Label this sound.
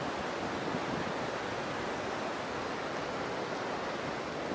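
waterfall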